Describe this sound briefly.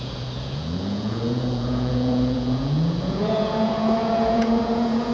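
An engine running.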